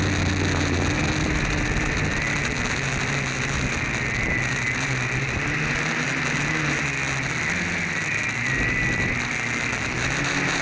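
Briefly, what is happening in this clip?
The electric motors and propellers of a DIY 500-size quadcopter, heard from the camera mounted on it, running with a steady buzz whose pitch wanders as they speed up and slow down.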